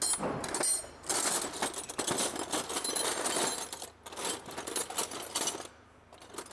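Metal hand tools clinking and clattering in the drawers of a roller tool cabinet as they are rummaged through, a busy rattle that dies down near the end.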